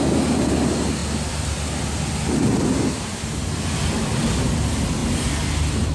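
Car-wash pressure-washer wand spraying water onto a 4WD's body in a steady hiss. The spray drums louder on the panels twice, near the start and about two and a half seconds in.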